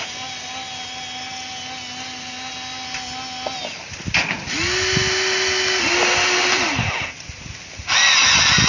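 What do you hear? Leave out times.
Electric motors of a Huina radio-controlled toy excavator whining in short runs as the boom, arm, bucket and turntable move. Each run starts and stops abruptly, and the pitch steps up or down as a different motion is driven.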